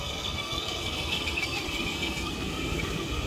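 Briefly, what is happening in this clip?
Siemens Class 450 Desiro electric multiple unit pulling out, its traction motors whining as the carriages roll past.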